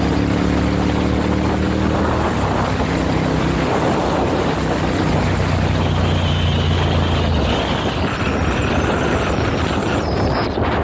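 Ducati Monster 796's air-cooled L-twin engine running under way, with wind and road noise over the microphone. The engine note fades about seven seconds in, leaving mostly wind rush.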